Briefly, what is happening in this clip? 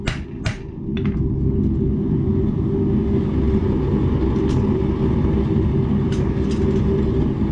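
Hand hammer striking a hot 1095 high-carbon steel knife blade on an anvil as it is forged out.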